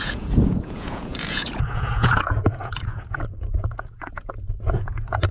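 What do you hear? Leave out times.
Muffled underwater sound: a low rumble with many scattered sharp clicks.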